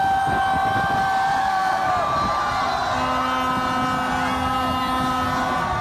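Long, steady horn blasts over a loud cheering crowd: one held note for about two and a half seconds, then several horns sounding together from about two and a half seconds in.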